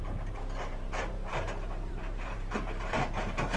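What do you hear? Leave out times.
Acacia logs knocking and clattering against each other at irregular intervals as an excavator's log grapple drops and shifts them on a truck bed, over the steady low hum of the excavator.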